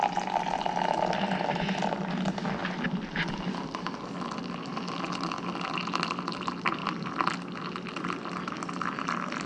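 Hot chocolate poured in a steady stream from a glass measuring jug into a ceramic mug, splashing as the mug fills.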